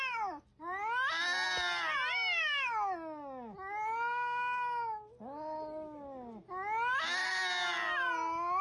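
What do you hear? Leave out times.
Domestic cats yowling at each other in a hostile standoff: a long series of drawn-out, wavering calls, each rising and falling in pitch.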